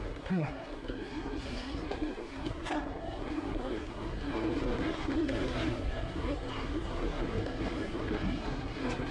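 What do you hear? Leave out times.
Mountain bike riding over a dirt trail: continuous tyre rumble with the bike rattling and clacking sharply over bumps and small rocks, and a steady hum running underneath.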